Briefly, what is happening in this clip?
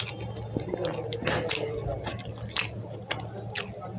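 Close-miked chewing of a mouthful of rice and mashed potato eaten by hand.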